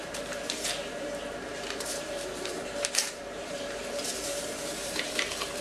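A small paper sachet of vanilla sugar being handled and torn open: a few soft crinkles and clicks, the clearest about two and a half seconds in and near the end, over a steady faint hum.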